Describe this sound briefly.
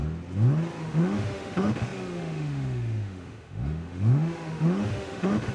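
Jeep Wrangler JK's V6 engine through a Dynomax Super Turbo axle-back exhaust, idling and being revved.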